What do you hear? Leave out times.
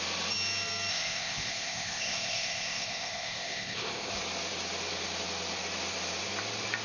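Cabinet table saw ripping a hardwood board lengthwise, a loud, steady whine and cutting noise of the blade in the wood.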